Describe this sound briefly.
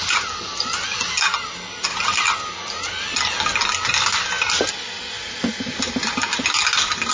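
K'nex ball machine running: plastic balls rolling, clicking and clattering along K'nex tracks and lifts.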